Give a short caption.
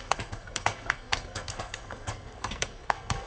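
Car tyre rolling slowly over a row of small water balloons, which burst in a quick, irregular run of sharp pops and crackles.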